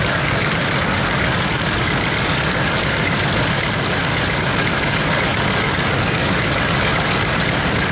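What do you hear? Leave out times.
Mitsubishi A6M5 Zero fighter's Nakajima Sakae 21 fourteen-cylinder radial engine running steadily on a ground run, its propeller turning.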